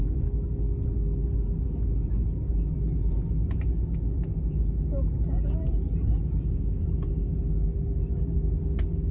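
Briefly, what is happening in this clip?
Cabin noise of an Airbus A320-200 landing and rolling out on the runway.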